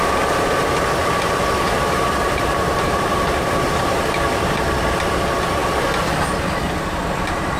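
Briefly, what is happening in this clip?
Volvo FH lorry's diesel engine running steadily at low speed, heard inside the cab, with road noise and faint clicks and rattles now and then.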